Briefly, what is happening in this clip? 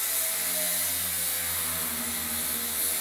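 Angle grinder with a cutting disc slicing through the steel along the back of a loader bucket's worn wear edge, a steady loud hiss of disc on steel with the motor's pitch wavering as it is worked along the cut.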